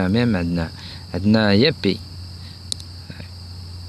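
A man's voice sounding twice in the first two seconds without clear words, over a steady high-pitched hiss and a low hum. A single faint click comes near the three-second mark.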